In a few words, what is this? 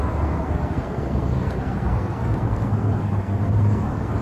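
engine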